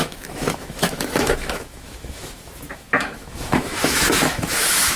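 A letter opener slitting the packing tape on a cardboard box, with scattered clicks and scrapes. About four seconds in comes a longer rasping tear as the tape and cardboard flaps are pulled apart.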